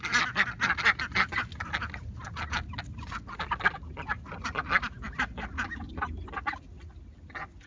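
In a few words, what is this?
duck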